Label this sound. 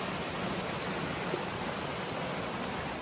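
stream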